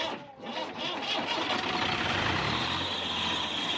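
New Holland Ghazi tractor's diesel engine turning over on the electric starter and catching about a second in, then building up and running steadily.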